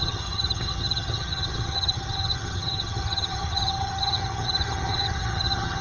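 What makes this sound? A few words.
cricket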